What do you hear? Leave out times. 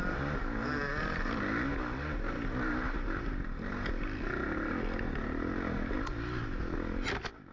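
Off-road dirt bike engine revving up and down continuously under hard riding.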